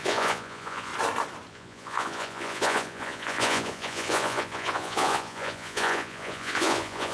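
Footsteps crunching on the loose gravel and rock chips of a mine drift floor at a steady walking pace, about one step every three quarters of a second.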